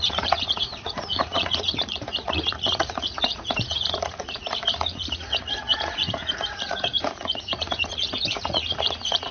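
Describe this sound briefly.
A brood of baby chicks peeping continuously, a dense chorus of short, high cheeps, with quick taps of beaks pecking feed off a plastic basin. A few lower calls stand out now and then.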